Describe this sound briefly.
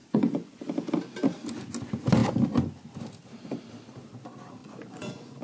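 Workshop handling noise while air lines are pushed into the fittings of a set of air shocks: scattered light knocks, clicks and rustling.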